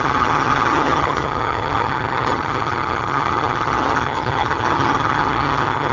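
Honda motorcycle engine running at low speed on a dirt road. Its note eases off about a second in and picks up again after about four seconds.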